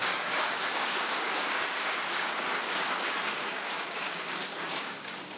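Audience applauding, a dense patter of many hands that dies away near the end.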